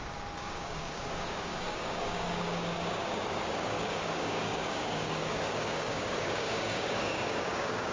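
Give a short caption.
Jet airliner's turbofan engines running.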